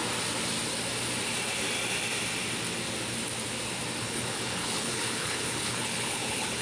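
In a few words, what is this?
background noise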